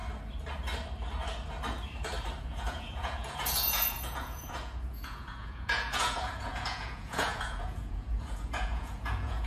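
Metal clinks and taps from assembling a white steel desk frame: parts and tools knocking against the frame's steel tubes, with a louder clank about three and a half seconds in and another about five and a half seconds in.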